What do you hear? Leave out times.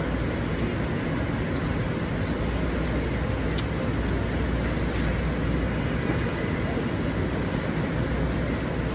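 Steady low rumble of city street traffic, with a vehicle engine idling as a constant low hum underneath.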